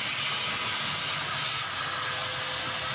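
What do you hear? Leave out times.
Electric angle grinder running with its disc pressed against a rusty steel frame, grinding off rust to clean it before painting.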